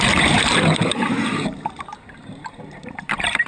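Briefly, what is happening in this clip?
A diver breathing out underwater.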